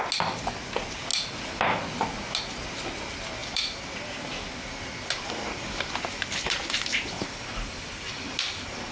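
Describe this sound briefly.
Farrier's hand tools working a horse's hoof.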